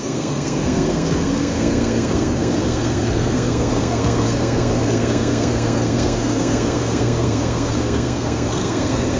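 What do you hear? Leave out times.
Cotton candy machine running, its spinning head giving a steady mechanical whir with a low hum underneath as floss builds up in the bowl.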